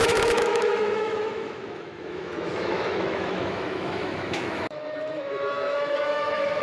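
A pack of racing motorcycles at full speed, their engines screaming with a steady high note that fades as they move away. An abrupt cut about four and a half seconds in brings another pack of bikes heard at a distance, their engine note held steady.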